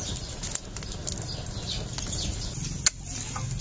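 Open wood fire burning and crackling, with scattered pops and one sharper snap about three seconds in.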